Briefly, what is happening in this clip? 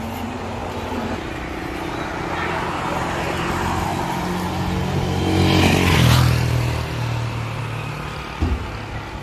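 Diesel engine of a parked Isuzu delivery truck running at idle, steady and low.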